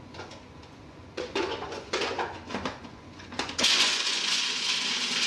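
Clattering and knocks of a food processor's bowl and lid, then its motor starts about three and a half seconds in and runs steadily, chopping a stiff mix of butter, basil, spinach, garlic and pistachios.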